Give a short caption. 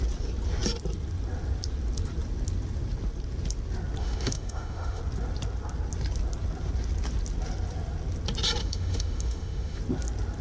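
Water running and spattering onto a plastic fish-cleaning table, with scattered short scraping and clicking strokes as a knife scrapes the scales off a porgy.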